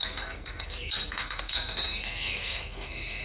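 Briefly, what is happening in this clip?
A spoon clinking rapidly against a small cup as it stirs.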